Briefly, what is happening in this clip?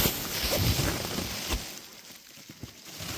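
Hammock fabric and mosquito netting rustling and being handled as someone climbs out of a camping hammock.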